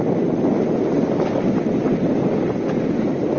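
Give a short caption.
Car driving at a steady pace: an even, low rush of tyre and engine noise.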